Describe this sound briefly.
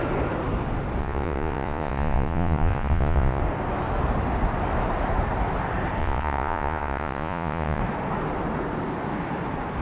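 Jet aircraft engines running loud as a jet goes by on the runway.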